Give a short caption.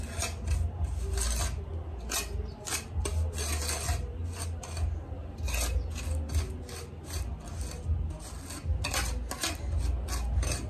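Metal spoon scraping and stirring a gritty sugar-and-Vaseline lip scrub on a steel plate, in many short, irregular rasping strokes.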